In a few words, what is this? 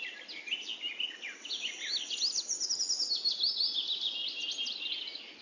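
bird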